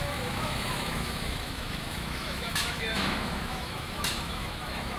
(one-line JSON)
{"title": "Bade St., East Dist., Taichung City - Walking through the traditional market", "date": "2017-03-22 08:28:00", "description": "Walking through the traditional market", "latitude": "24.14", "longitude": "120.69", "altitude": "83", "timezone": "Asia/Taipei"}